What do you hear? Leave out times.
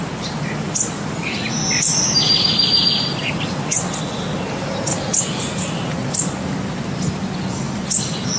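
Birds chirping.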